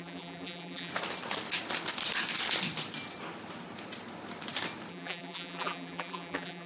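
Pet paws scampering and pattering, in two runs of quick clicking taps, the first louder and denser.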